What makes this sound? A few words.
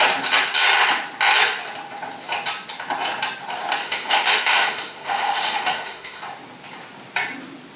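shower valve trim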